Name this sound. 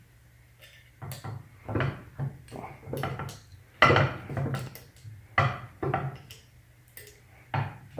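hex key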